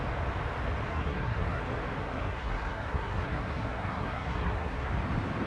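Distant Piper PA-32R-301's six-cylinder piston engine and propeller running at low power as the plane rolls out and turns off the runway after landing, mixed with a steady low rumble of wind on the microphone.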